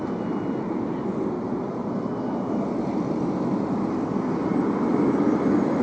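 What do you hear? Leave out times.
Articulated electric street tram passing close by on street track.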